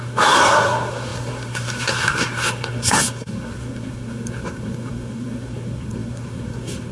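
Pen writing on a paper form on a desk, faint, over a steady low room hum. A short rush of noise comes about half a second in, small clicks follow around two seconds, and a sharp knock just after three seconds is the loudest sound.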